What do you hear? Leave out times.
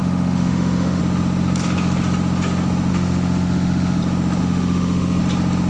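A construction machine's engine idling steadily, an even low hum, with a few faint metallic clicks now and then.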